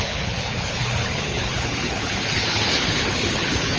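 Surf washing on a sandy beach, with a steady low rumble of wind on the microphone.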